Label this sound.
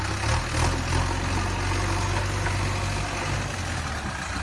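engine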